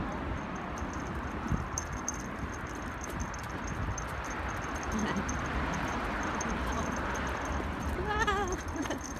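Steady outdoor background noise with a low rumble, a few light clicks about one and a half seconds in, and one short wavering call near the end.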